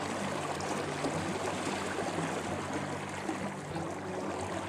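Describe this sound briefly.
Fast river current rushing past close to the microphone, a steady wash of moving water.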